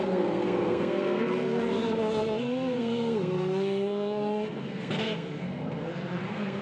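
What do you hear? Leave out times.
Several side-by-side UTVs racing on a dirt short course, their engines running hard together, the pitch rising and falling as they lift off and accelerate again through the turns.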